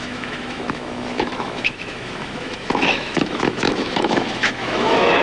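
Tennis rally: a series of sharp racket strikes and ball bounces, coming faster in quick exchanges about two and a half to four and a half seconds in. Crowd applause and cheering then swell up near the end as the point is won.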